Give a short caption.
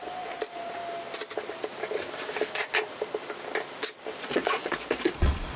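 Light plastic clicks and rattles as plastic tile spacers are picked from a plastic tub and set between porcelain floor tiles.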